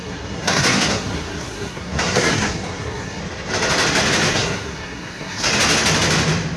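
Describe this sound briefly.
Freight train of intermodal well cars rolling by at close range.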